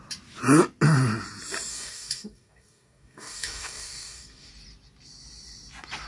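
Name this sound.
breathing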